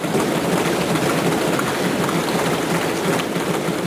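Lawmakers in a packed parliamentary chamber applauding by thumping their desks: a dense, steady patter of many hands that stops near the end.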